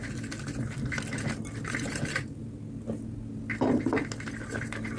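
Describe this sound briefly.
A spoon and ingredients clinking and scraping in a glass mixing bowl as bun dough is put together.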